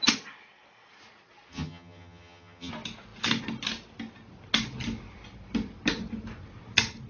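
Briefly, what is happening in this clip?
Ratchet strap buckle being cranked to tighten the polyester webbing: its pawl clicks rapidly in two long runs.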